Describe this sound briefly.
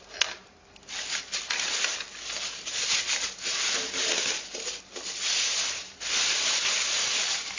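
Thin plastic bags crinkling and rustling as they are handled, in bursts, with several sharp clicks.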